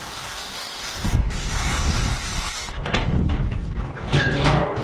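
Aerosol marking-paint can spraying red paint onto a cow's hide in two hissing bursts, each about a second and a half long. About three seconds in the hissing stops and other, louder noises follow.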